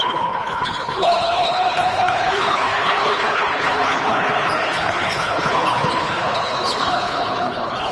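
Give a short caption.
A basketball bouncing on a hardwood court, with players' and coaches' shouts echoing in a large, sparsely filled sports hall.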